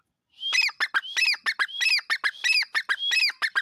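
Grey francolin (teetar) calling loudly in a rhythmic, repeated series: each phrase is a run of sharp clicking notes with a ringing whistled note that rises and falls, about three phrases every two seconds, starting about half a second in.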